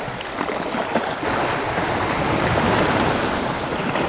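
Sea washing against a rocky shoreline: a steady rushing of water, with wind on the microphone.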